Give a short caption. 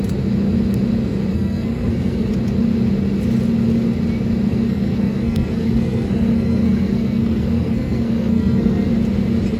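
Airliner cabin noise while taxiing: a steady jet engine drone with a low rumble, heard from inside the cabin.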